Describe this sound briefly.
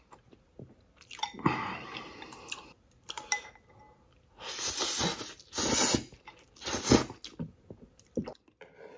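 Close-miked eating of noodles: faint clicks of chopsticks against a glass bowl.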